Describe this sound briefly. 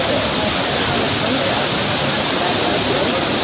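Small waterfall, water pouring over a mossy stone lip with a steady rushing noise.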